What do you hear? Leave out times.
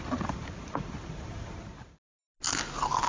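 A plastic food storage container's lid being pressed down and snapped shut by hand, with irregular sharp plastic clicks and crackles.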